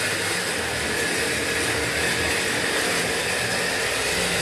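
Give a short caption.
Model BB 305 diesel locomotive running round the layout with its train of wagons: a steady mechanical hum of its small motor and wheels on the track.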